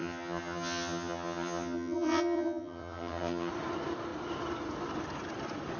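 CC 201 diesel-electric locomotive passing close with a passenger train, its engine and wheels rumbling steadily. About one and a half seconds in it sounds its horn once, a single blast of about a second.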